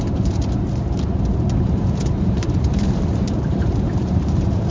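Steady road and engine noise heard inside a moving car's cabin, with raindrops striking the windshield as irregular light ticks.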